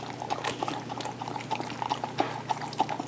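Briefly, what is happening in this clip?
Dog licking leftover food out of a glass measuring cup: quick wet licking with many small clicks against the glass.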